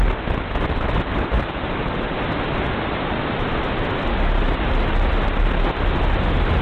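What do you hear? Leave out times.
Steady loud hiss of static from an analog FPV video link's audio channel, broken by a few short dropouts.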